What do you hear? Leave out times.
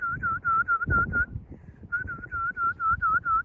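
A person whistling to call puppies.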